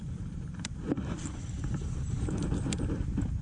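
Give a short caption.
A gold Shimano Calcutta Conquest 51 baitcasting reel being wound in to retrieve a lure. Its whir comes through as a low rumble of handling noise.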